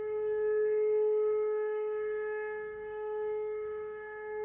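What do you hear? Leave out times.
German E57 motor sirens sounding one blast of the fire-alarm signal.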